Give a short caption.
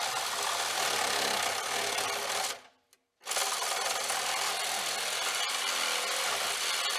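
Reciprocating saw cutting through a rusty steel exhaust tailpipe with a steady rapid buzzing rasp.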